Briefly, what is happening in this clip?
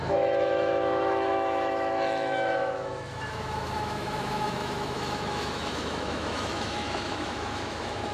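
Diesel freight locomotive's air horn sounding for a grade crossing.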